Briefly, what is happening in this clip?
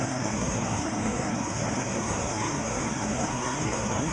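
Timberwolf S426 Turbo Shredder wood chipper's diesel engine running steadily.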